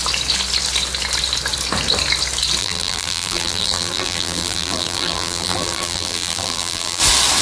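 Blended onion sizzling and crackling in hot vegetable oil in a wok, growing louder near the end.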